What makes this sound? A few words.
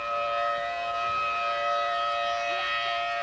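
siren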